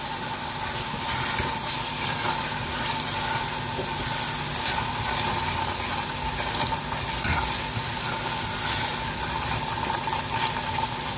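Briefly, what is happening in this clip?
Thick spiced masala paste sizzling gently in oil in a stainless steel saucepan.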